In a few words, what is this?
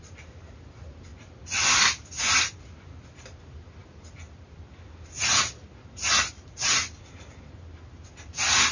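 spray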